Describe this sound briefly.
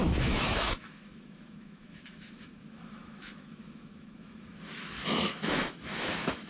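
Loud rustling of an ice shanty's fabric door.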